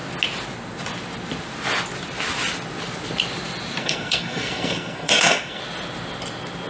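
Light metallic clicks and taps of a T-handle hex key and small stainless-steel fixture parts being worked by hand, a bolt being snugged. A sharper double click comes about two-thirds of the way through.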